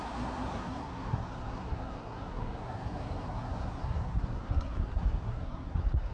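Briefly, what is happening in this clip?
Street traffic passing on a wet city road, with wind gusting on the microphone in low thumps.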